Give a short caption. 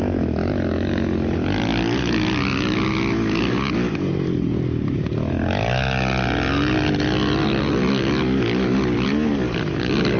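Sport ATV engine running under load on a trail ride, its pitch rising and falling as the throttle is worked.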